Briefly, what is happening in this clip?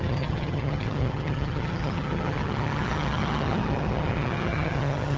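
Steady rushing wind and road noise from riding a bike along a roadside path. Motor vehicles pass on the road now and then, swelling and fading.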